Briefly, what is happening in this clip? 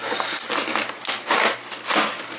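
A taped cardboard shipping box being opened by hand: packing tape slit with a screwdriver and torn, and the flaps pulled open, in a string of irregular scrapes, rips and cardboard rustles.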